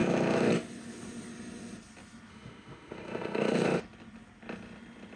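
VCR starting playback of a tape: two short buzzing whirs from the tape mechanism about three seconds apart, then a faint click near the end.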